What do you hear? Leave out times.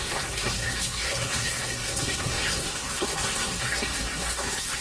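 Panasonic top-loading washer with water pouring steadily from the outlet at the top of the tub and splashing onto the wet clothes. A steady low hum runs underneath.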